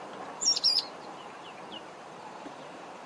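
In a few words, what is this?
mousebird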